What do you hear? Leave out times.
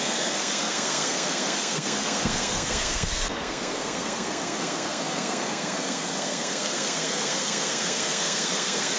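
Small waterfall rushing steadily over rocks.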